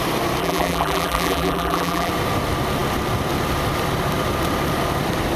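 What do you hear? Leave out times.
Motorcycle riding on a wet road: steady wind rush over the rider's microphone, with the engine humming evenly underneath.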